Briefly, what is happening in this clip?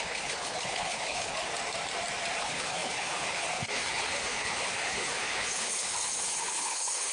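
Horizontal band sawmill running, its band blade sawing through a large log: a dense, steady mechanical noise whose character changes abruptly several times.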